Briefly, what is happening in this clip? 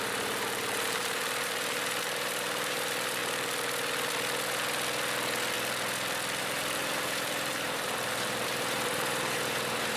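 Shvetsov ASh-62 nine-cylinder radial aero engine from an Antonov An-2 running steadily on a test stand without a propeller.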